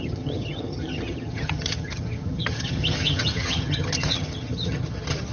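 Garden plant leaves and stems rustling and crackling as radishes are pulled by hand, with a few sharper crackles around one and a half and three and a half seconds in. Faint bird chirps throughout.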